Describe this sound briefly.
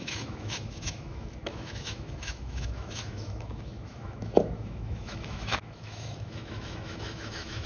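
A kitchen knife peeling the skin off an apple by hand: a run of small, quick scrapes and clicks as the blade cuts along the skin.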